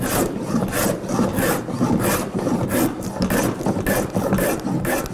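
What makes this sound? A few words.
plough plane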